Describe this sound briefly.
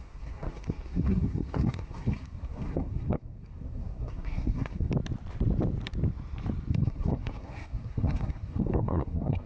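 Footsteps scuffing and knocking on a rocky path, coming at an irregular pace on the way down, with wind buffeting the microphone.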